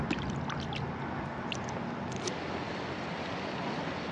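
A few small water drips and ticks around an inflatable kayak in the first two and a half seconds, over a steady low rumble of distant road traffic.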